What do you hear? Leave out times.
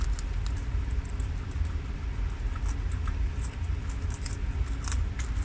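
Guinea pigs munching romaine lettuce: quick, irregular crisp crunching clicks of their chewing, over a low steady hum.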